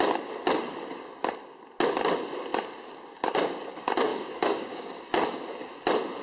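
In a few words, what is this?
fireworks cake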